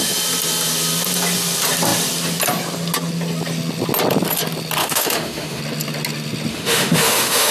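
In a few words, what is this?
hand tools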